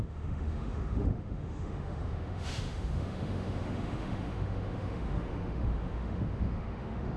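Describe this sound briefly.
Street traffic heard from a moving bicycle.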